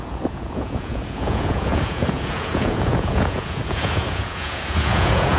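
Gusty wind buffeting the microphone over the jet-engine noise of an Airbus A330 on its landing roll. The engine noise swells and is loudest near the end.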